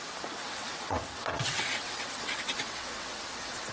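A baking tin of freshly baked bread, just out of the oven, being handled and set down: a dull knock, then a sharper clack about half a second later, then a few light clicks.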